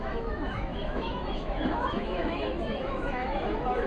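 Background chatter of a crowd of visitors, adults and children talking over one another, with no single clear speaker.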